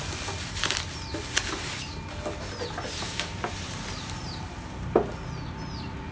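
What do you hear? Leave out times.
Plastic bubble wrap crinkling and rustling with scattered sharp crackles as it is pulled off a boxed machine.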